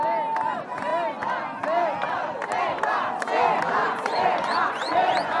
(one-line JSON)
{"title": "Congresso Nacional - Manifestações", "date": "2013-06-20 17:30:00", "description": "Popular manifestation in front of the brazilian congress.", "latitude": "-15.80", "longitude": "-47.87", "altitude": "1060", "timezone": "America/Sao_Paulo"}